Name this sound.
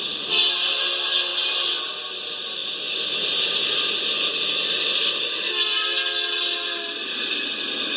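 train horn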